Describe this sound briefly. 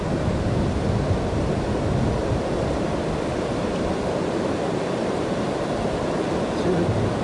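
Fast-flowing river current, a steady rush of water.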